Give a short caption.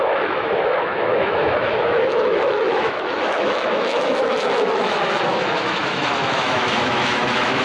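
Loud jet noise from an RAF Eurofighter Typhoon's twin EJ200 turbofans during a display flypast. The noise is continuous.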